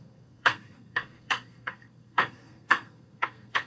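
Chalk tapping on a blackboard as short marks are drawn: about eight sharp taps at uneven intervals.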